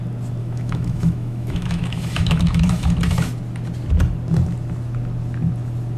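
Hand handling noise: a run of soft clicks and rustles, then a low thump about four seconds in, over a steady low electrical hum.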